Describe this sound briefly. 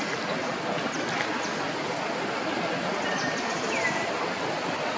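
Outdoor ambience.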